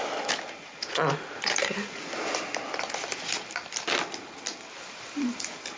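Plastic packaging crinkling, with scattered small clicks and knocks as a radio-control truck chassis is handled; one louder knock comes a little under one and a half seconds in.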